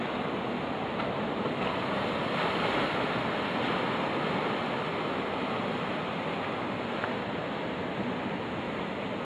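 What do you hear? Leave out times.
Ocean surf breaking on a sand bar: a loud, steady wash of waves.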